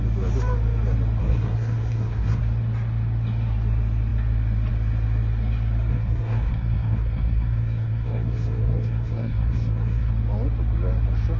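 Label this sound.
rumble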